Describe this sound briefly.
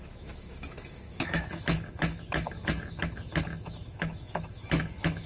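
Knife chopping garlic and red chilli on a round wooden cutting board.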